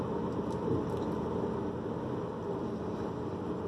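Steady low rumble and hiss inside a pickup truck's cab, with no marked changes.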